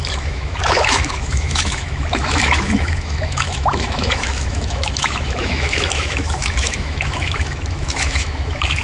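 Oars of a small rowed dinghy dipping and pulling through calm water, with splashes and trickling every second or so and occasional knocks, over a steady low rumble.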